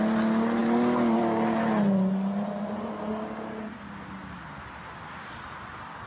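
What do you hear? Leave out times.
Car engines revving hard.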